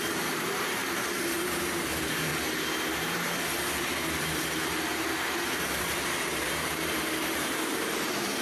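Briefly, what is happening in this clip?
Carpet-cleaning extraction machine running steadily, its vacuum pulling air and water back through the cleaning wand.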